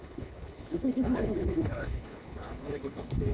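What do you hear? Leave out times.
Footballers' voices shouting calls to each other across the pitch.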